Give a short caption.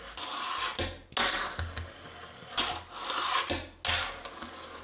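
Fingerboard tricks on a wooden tabletop: repeated sharp clacks as the board's tail is popped and the board lands, with the small wheels rolling across the wood between the clacks.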